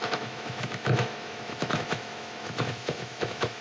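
Typing on a computer keyboard: faint, irregular key clicks, with one louder stroke about a second in.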